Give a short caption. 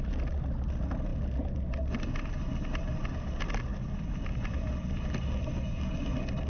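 Mountain bike being ridden fast, heard through a GoPro's microphone: a loud, steady rumble of wind and rolling noise, with scattered clicks and rattles from the bike.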